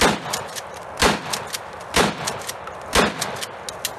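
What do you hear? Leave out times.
Shotgun fired repeatedly into a birch trunk at close range.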